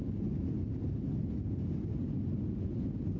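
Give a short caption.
Steady low rumble inside a jet airliner's cabin while the plane rolls along the airport pavement: engine and rolling noise.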